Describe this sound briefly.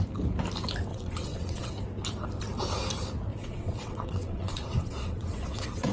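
Close-miked eating sounds: chewing and soft mouth clicks as two people eat rice and curry by hand from steel plates, with a few louder clicks over a steady low hum.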